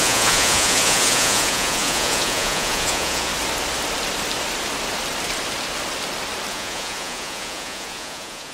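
Steady rain falling, slowly fading out and nearly gone near the end.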